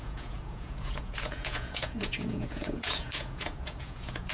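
A deck of oracle cards being shuffled by hand: a run of quick flicks and snaps of card stock, with the two sharpest snaps about three seconds in.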